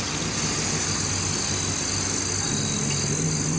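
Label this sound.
truck engine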